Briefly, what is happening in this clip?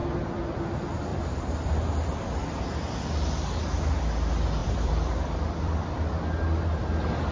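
Freight train of tank cars and boxcars rolling slowly and coming to a halt.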